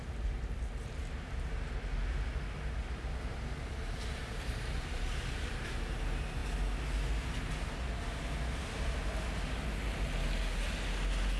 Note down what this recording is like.
The hum of the city, with sirens, taxis and people, on a rainy night in Manchester. Recorded from a third floor window.